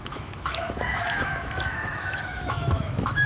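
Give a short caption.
Chickens clucking and a rooster crowing a few times, with scattered sharp clicks of chopsticks against a bowl and a steady low hum underneath.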